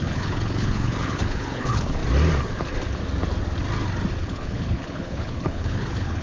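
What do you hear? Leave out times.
Motorcycle engine running steadily at low revs as the bike crawls over a muddy, rocky track, with a few brief knocks from the rough ground.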